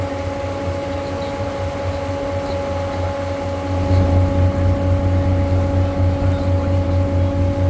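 River cruise boat's engine running: a low drone with a steady higher hum, getting louder about three and a half seconds in.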